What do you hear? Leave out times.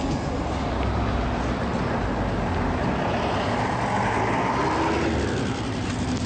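Road traffic on a city street: bus and car engines running as vehicles pass.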